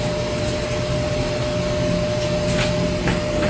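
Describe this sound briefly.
A few faint clicks and ticks of a hand working the wheel's fixing knob against the metal mirror-stand frame, over a steady low room hum.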